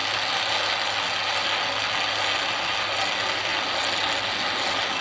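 Soviet R-123M radio's motor-driven preset tuning mechanism running steadily as it turns the antenna-tuning and frequency controls round to a memory channel setting.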